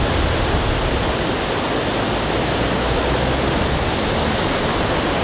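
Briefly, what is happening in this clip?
Wind buffeting the microphone: a loud, steady rushing noise.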